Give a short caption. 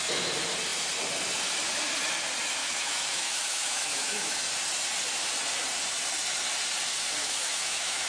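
Oxy-fuel cutting torch on a CNC gantry cutter giving a loud, steady hiss as its oxygen jet cuts through steel plate.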